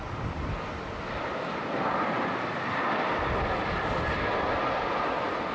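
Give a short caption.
Twin jet engines of a Boeing 767 airliner running as it rolls along the runway.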